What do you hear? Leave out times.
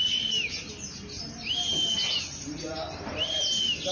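Caged sunbird (kolibri ninja) calling: a run of sharp, high chirps.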